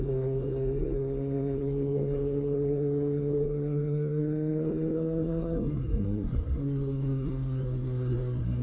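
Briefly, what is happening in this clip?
Kawasaki ZX-25R's 249 cc inline-four running through a DX Generation GPR aftermarket exhaust with the dB killer removed, under way on the road.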